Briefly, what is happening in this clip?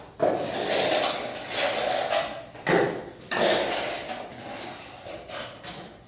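Notched steel trowel scraping over a concrete subfloor as white flooring adhesive is spread, in irregular strokes with occasional knocks.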